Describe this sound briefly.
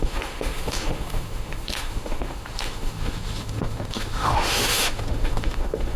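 Close-miked eating of soft cream cake from a spoon.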